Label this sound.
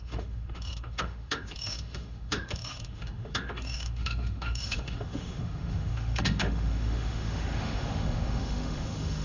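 ratchet wrench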